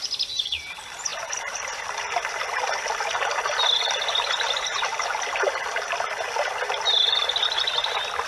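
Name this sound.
birds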